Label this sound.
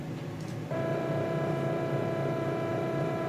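CNC router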